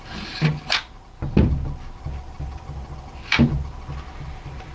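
Wooden pine plate rack being folded shut by hand, its slatted tray knocking against the frame: three sharp knocks, about a second in, a moment later, and again near four seconds in, with a brief rubbing of wood before the first.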